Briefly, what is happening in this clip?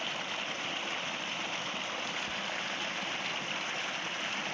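Steady rush of water gushing from a tubewell's 3-inch discharge pipe and splashing into a concrete tank, the pump delivering at full flow.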